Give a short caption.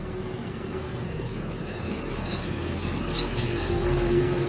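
Caged white-eye (chim khuyên) singing.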